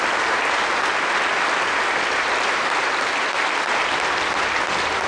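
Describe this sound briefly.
Long, steady applause from a large audience of lawmakers filling the chamber.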